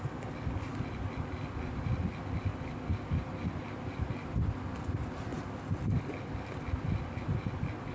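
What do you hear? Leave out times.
Soft handling noise from hand-sewing fabric with a needle and thread: light rustles and small knocks, over a steady faint hum.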